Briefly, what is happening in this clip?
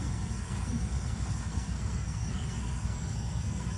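Insects calling in a forest: a high-pitched, evenly repeating trill over a steady low rumble.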